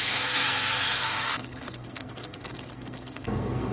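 Beaten egg hitting a hot, oiled square frying pan: a loud sizzle that lasts about a second and a half, then settles into a light, irregular crackle. A steady low hum comes in near the end.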